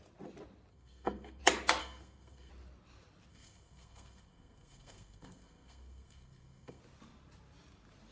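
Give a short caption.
Plastic knocks, rubs and clicks as the IPL handpiece's plastic connector plug is handled and pushed into its socket on the machine.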